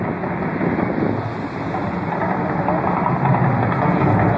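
Steady noise of road traffic passing.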